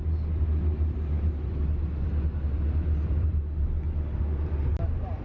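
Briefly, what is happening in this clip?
Inside a moving car in city traffic.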